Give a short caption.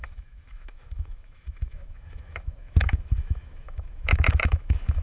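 Mountain bike rolling down a rocky dirt trail: tyres crunching over stones and the bike rattling with frequent sharp knocks, over a steady low wind rumble on the helmet camera's microphone.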